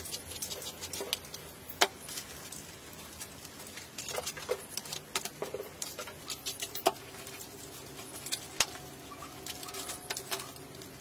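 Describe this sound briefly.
Wood fire crackling.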